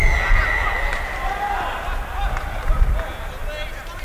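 Referee's whistle: one long, steady blast at the start, lasting nearly two seconds, stopping play, with players shouting under and after it.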